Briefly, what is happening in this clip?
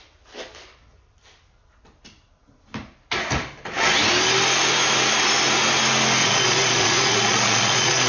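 Jigsaw cutting along the seam of a thin folded aluminum boat transom cap: a few light knocks and handling clicks.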